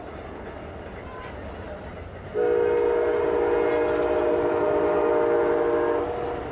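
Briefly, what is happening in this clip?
Train horn sounding a chord of several notes.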